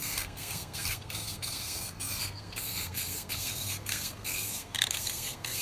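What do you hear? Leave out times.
Aerosol spray-paint can spraying in many short hisses, with scraping and rubbing as the mower deck is turned and handled.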